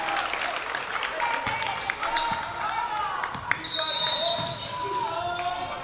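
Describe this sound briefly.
Live basketball game sound in a gym.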